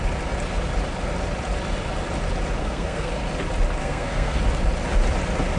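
A fishing boat's engine running steadily: a low rumble with a faint hum above it.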